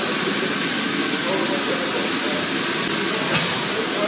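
Steady hiss of steam from standing steam locomotives, with faint voices underneath.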